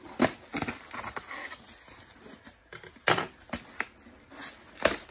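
Cardboard shipping box being cut and pulled open by hand: a string of sharp cardboard knocks and crackles, with short quiet gaps between them.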